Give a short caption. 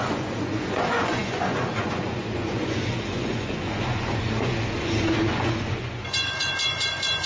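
Freight cars rolling past with wheels clicking over the rail joints.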